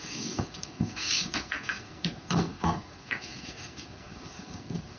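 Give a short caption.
Stiff black cardstock pages rubbed and slid by hand on a cutting mat as glued pages are folded over and pressed flat.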